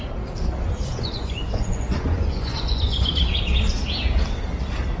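A small songbird sings a short falling trill of high notes about two and a half seconds in, after a brief call a second earlier. Under it, footsteps tick steadily on dry leaf litter over a low rumble.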